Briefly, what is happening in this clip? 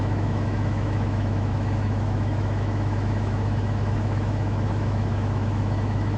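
Zlín Z-42 light aircraft's six-cylinder Avia M 137 piston engine and propeller running at a constant speed, a steady low drone.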